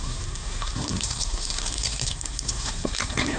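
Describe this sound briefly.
A low steady hum.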